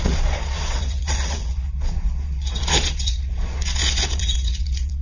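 Small metal dog-harness and leash hardware clinking and jingling as it is handled and fastened on a small dog, in scattered short chinks, with the loudest cluster about four seconds in.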